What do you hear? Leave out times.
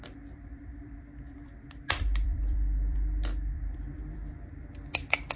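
Small plastic clicks and taps from the parts of a Tombow Airpress ballpoint pen as it is taken apart and its refill is pulled out.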